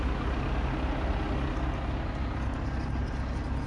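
Semi truck's transmission-driven hydraulic wet kit running while pumping product off a tanker trailer, with the hydro pack's fan cooling the hydraulic oil: a steady mechanical drone with a low hum.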